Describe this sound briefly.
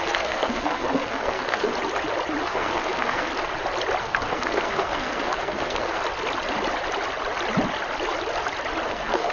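A river flowing softly: a steady, even rush of water, with small splashes scattered through it.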